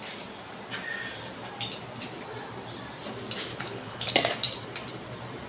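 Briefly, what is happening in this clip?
Cumin and fennel seeds frying in hot oil in a metal kadhai on a gas stove: a faint steady sizzle with scattered light clicks and clinks of metal kitchenware.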